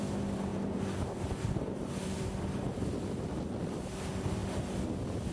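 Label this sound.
motorboat engine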